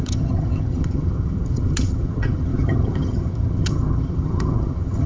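Dry kindling snapping and crackling at a campfire being lit: a few sharp snaps, the loudest about one and a half and three and a half seconds in, over a steady low rumble.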